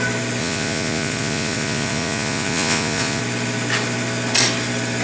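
Hot-air rework gun blowing steadily with a low, even hum, with a few light clicks of small tools being handled about two and a half, three and a half and four and a half seconds in.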